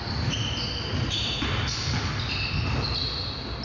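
Basketball game play in a gym: a basketball bouncing on the court, with short high squeaks from players' shoes cutting in and out.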